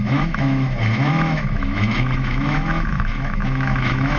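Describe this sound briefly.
Mk 1 Ford Cortina rally car's engine revving hard, its pitch rising and falling again and again as it accelerates out of corners and lifts off into them.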